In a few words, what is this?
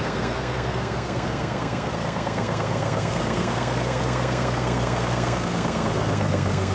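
engine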